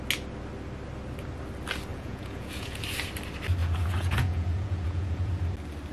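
A piping bag of cream being squeezed and handled, with light clicks and a crinkly rustle of the bag. A low hum comes in about three and a half seconds in and stops two seconds later.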